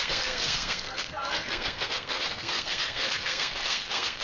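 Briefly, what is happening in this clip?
Plastic zip-top bag of ice and rock salt, with a small bag of milk mix inside, being shaken and handled through a towel to freeze it into ice cream.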